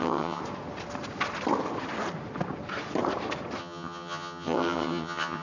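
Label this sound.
tennis rally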